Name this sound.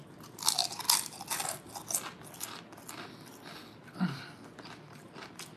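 chewing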